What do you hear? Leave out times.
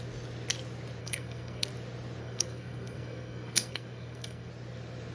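Mouth sounds of eating: a finger licked and a bite of bagel with chocolate hummus chewed, with scattered sharp lip smacks and clicks.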